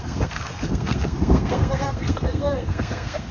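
Footsteps on a dirt path with wind buffeting the microphone. About one and a half seconds in there is a brief call in a person's voice that rises and falls.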